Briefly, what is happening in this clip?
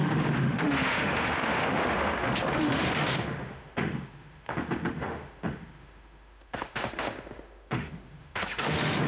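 Machine-gun fire in long, rapid bursts, broken by shorter bursts and brief pauses.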